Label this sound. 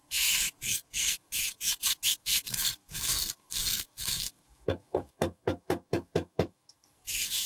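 makeup brush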